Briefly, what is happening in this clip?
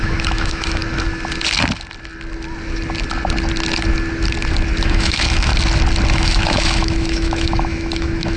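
Wind and sea spray rushing over a chest-mounted action camera on a banana boat towed at speed. A steady engine hum runs underneath, with frequent sharp knocks and splashes of water hitting the camera.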